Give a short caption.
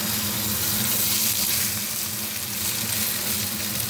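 Beaten eggs frying over pan-fried potato sticks and green peppers in a shallow metal pan: a steady sizzle of hot oil throughout.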